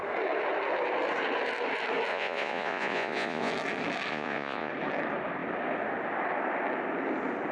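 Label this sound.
jet engine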